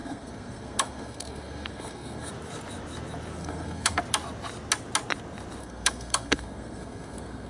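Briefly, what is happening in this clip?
The speaker of a 1970s KMC black-and-white tube TV crackling over a faint steady hiss and low hum.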